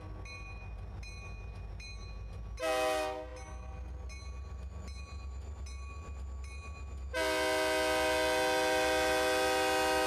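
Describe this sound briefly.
Diesel freight locomotives approaching a road crossing, the lead unit's multi-chime air horn sounding the grade-crossing signal: long, long, short, long.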